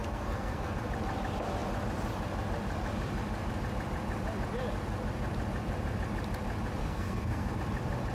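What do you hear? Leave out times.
Car engine idling steadily.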